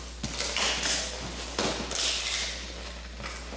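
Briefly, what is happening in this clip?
Packing tape and cardboard torn by hand as a heavily taped shipping box is pulled open: several rasping tears.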